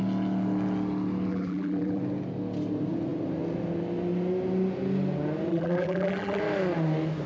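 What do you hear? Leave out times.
Car engine and exhaust running at a steady pitch.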